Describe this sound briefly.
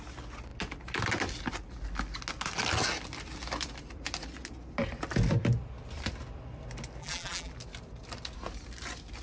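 Raw chicken being handled at a stainless-steel kitchen sink: plastic basins.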